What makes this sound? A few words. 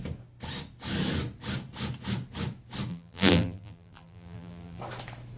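cordless drill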